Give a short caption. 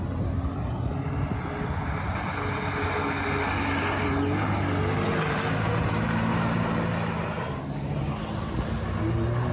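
UAZ off-road vehicles' engines revving hard through deep mud, the engine pitch rising and falling with the throttle.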